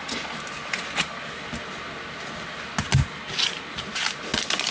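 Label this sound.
card pack wrapper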